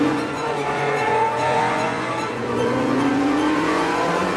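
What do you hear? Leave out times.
Ferrari F355's 3.5-litre V8 revving hard under acceleration.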